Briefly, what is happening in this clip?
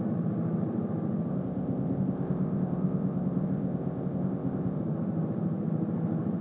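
Tractor engine running steadily under heavy load while pulling a seven-shank subsoiler deep through very hard ground.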